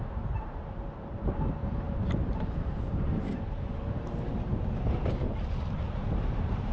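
Wind buffeting the microphone of a moving bicycle, a steady low rumble, with city traffic underneath.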